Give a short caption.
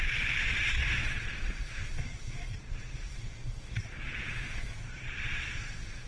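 Skis turning through soft off-piste snow.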